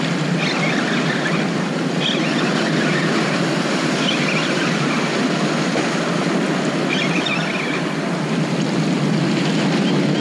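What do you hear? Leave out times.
Ocean surf washing over and around shoreline rocks in a steady wash.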